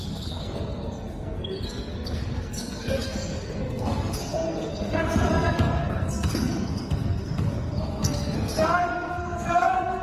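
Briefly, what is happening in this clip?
A basketball being dribbled on a wooden gym floor, with short sneaker squeaks, echoing in a large hall.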